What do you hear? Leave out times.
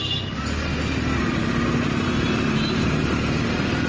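Busy street traffic from a moving motorcycle: the bike's engine running steadily with road noise.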